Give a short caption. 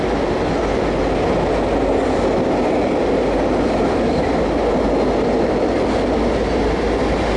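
A freight train rolling past, its wheels clacking steadily over the rail joints.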